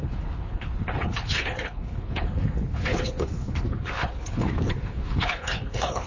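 Strong wind buffeting the microphone with a steady low rumble, over a run of metallic clicks, clanks and rattles.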